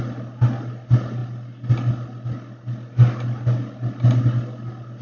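A handful of short computer mouse clicks at uneven intervals over a steady low electrical hum.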